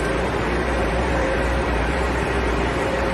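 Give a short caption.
Steady low hum and hiss of a parked electric high-speed train standing at the platform, with a few faint steady tones over it and no sudden events.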